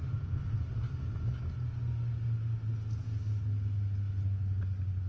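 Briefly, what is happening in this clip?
A 2015 Honda Fit's 1.5-litre four-cylinder running through a Buddy Club titanium axle-back exhaust, with an AEM short ram intake, heard from inside the cabin: a steady low exhaust drone while driving.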